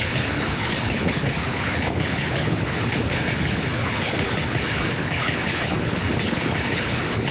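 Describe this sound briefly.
A long rake of BTPN bogie tank wagons of a goods train rolling past at speed, a steady rumble of steel wheels on the rails.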